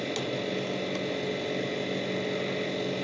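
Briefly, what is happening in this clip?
A steady hum with a few faint ticks, holding one level throughout.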